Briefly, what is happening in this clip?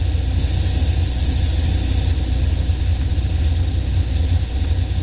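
Piper Warrior's four-cylinder piston engine and propeller droning steadily in flight, heard inside the cabin, with a constant hiss over the low hum.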